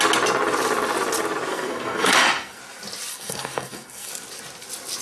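Stainless steel mixing bowl knocked and ringing, the ring fading over about two seconds, then a second sharp knock against the bowl. After that come quieter sounds of hands working minced beef in the bowl.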